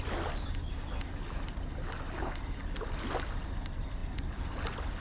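Wind on the microphone making a steady low rumble, with small waves of the Rhine lapping against the bank in soft swells about once a second.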